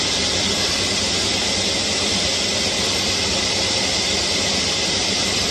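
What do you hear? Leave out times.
CNC oscillating knife cutter cutting corrugated cardboard: a steady, even mechanical noise with a thin high tone running through it.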